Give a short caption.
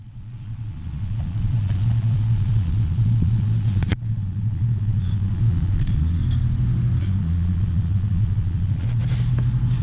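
A steady low machine hum.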